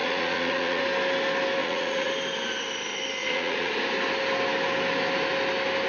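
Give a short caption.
Circular saw running at full speed with a steady high whine, taking a shallow pass of no more than 1/16 inch into a wooden tabletop blank as it is pushed back and forth along its track.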